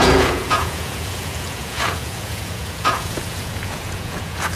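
Steady hiss of rain ambience with a few soft scattered drips, opening with a loud brief hit that rings with a pitch and fades within about half a second.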